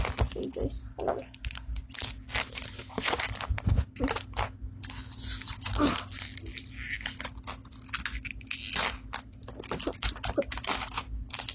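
Plastic wrapping on a Mini Brands toy capsule being torn and crinkled open, partly with the teeth, in many irregular sharp crackles and rips.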